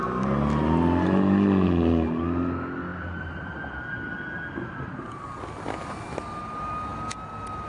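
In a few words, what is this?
siren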